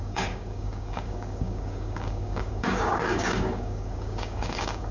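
Stainless steel ladle stirring milk tea in a metal saucepan. It clinks sharply against the pan about half a second in, then scrapes and knocks lightly around the three-second mark and clicks again near the end, over a low steady hum.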